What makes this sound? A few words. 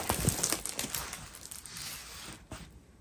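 plastic film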